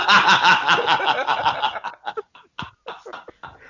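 People laughing hard for about two seconds in quick repeated bursts, then trailing off into a few quieter chuckles.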